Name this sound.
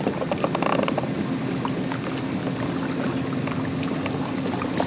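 outboard motor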